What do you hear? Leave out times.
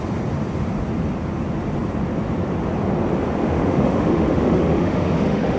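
Surf washing onto a pebble beach.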